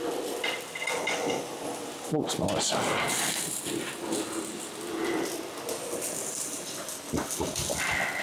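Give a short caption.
Scattered clicks and knocks of barbecue utensils handling food on a grill, with voices talking at times.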